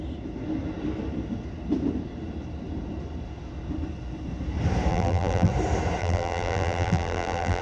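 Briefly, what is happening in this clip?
Electric train running along the line, heard from the driver's cab: a steady low running noise with wheel clatter.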